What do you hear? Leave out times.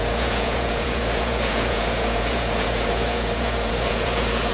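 Steady electrical hum with an even hiss over it, broken by three single sharp clicks spread across it.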